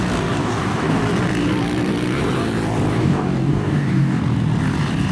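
Several motocross bikes' engines running as they race round the track, a steady blended drone of engines with no breaks.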